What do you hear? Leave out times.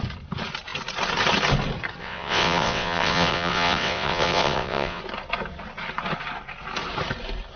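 Irregular rustling, scraping and knocking of hands handling things at a wooden, wire-mesh rabbit hutch while pellet feed is fetched.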